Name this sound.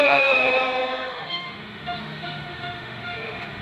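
megaphone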